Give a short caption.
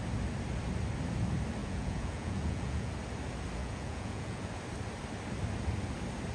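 Heavy rain pouring steadily onto trees and tiled roofs.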